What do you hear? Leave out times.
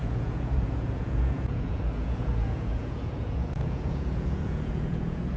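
A 63-metre Benetti superyacht's engines giving a steady low drone as it manoeuvres slowly to dock.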